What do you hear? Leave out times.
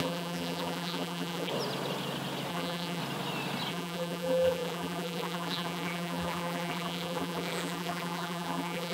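Small birds chirping.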